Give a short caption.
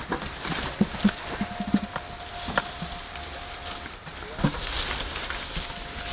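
Garlic being harvested by hand: scattered knocks, clatter and rustling as bulbs are handled and dropped into buckets.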